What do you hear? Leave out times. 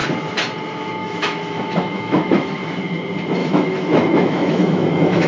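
Running sound inside a motor car of a JR Kyushu 303 series electric train: the Hitachi IGBT inverter whines in several steady tones over the rumble of the wheels, with sharp clicks as the wheels cross rail joints.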